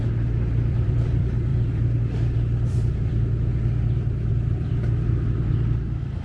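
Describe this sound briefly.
Old ZIL-164 dump truck's engine running.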